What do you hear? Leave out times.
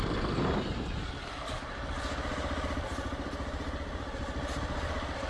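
Hero XPulse 200 motorcycle's single-cylinder engine running under way on a rough road.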